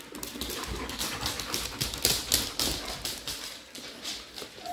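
Dogs moving about, their claws clicking irregularly on a hard floor, a few clicks a second.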